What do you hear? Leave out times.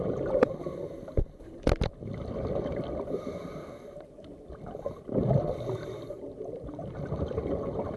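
Scuba breathing heard underwater: a regulator hissing on each inhale and bubbles gurgling out on each exhale, in slow repeated cycles over a low rumble.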